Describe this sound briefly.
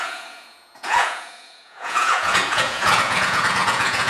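Kawasaki Vulcan 1600 Classic's V-twin, fitted with Vance & Hines pipes, being started.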